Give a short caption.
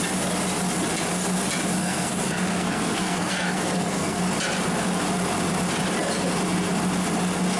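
Spiced onion masala sizzling and frying in oil in a large aluminium pot. A long metal spatula stirs and scrapes against the pot now and then, over a steady roar and hum from the gas burner beneath.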